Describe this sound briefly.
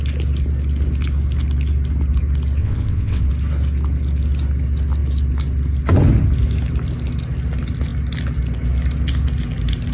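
Kittens eating wet cat food off plates: soft, wet smacking and chewing clicks over a steady low hum.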